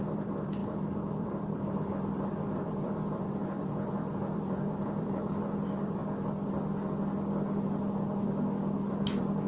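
Steady low hum, with a few faint clicks about half a second in and again near the end.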